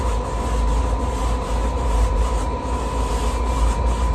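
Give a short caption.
Paintbrush rubbing and scrubbing across a canvas in repeated strokes, over a steady faint hum.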